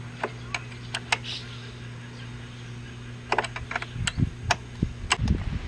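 Honda Super Cub's small single-cylinder four-stroke engine idling steadily, with scattered sharp clicks and taps. From about four seconds in, wind buffets the microphone.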